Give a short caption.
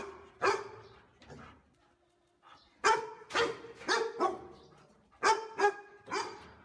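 A dog barking over and over in quick runs of several sharp barks, with short pauses between the runs.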